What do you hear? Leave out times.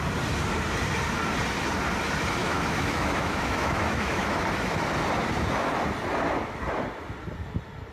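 South West Trains electric multiple unit running past close along the platform, a loud rush of wheels on rail and moving air.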